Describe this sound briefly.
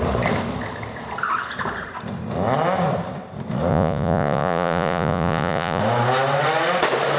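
Rally cars at full throttle passing one after another, engines revving up and falling back through gear changes, with sharp exhaust bangs.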